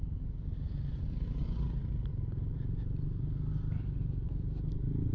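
Yamaha Aerox scooter running at a steady cruising speed, a low engine drone with road and wind noise.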